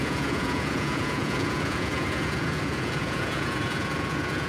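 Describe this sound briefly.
A CC206 diesel-electric locomotive hauling a long-distance passenger train moves along the platform. Its engine drone and a steady high whine fade as the locomotive moves away.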